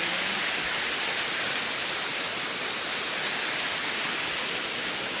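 Waterfall pouring over sloping rock slabs into a shallow pool: a steady, even rush of falling water.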